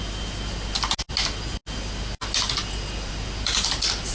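Computer keyboard being typed on in short, irregular runs of a few keystrokes at a time, entering text into a form.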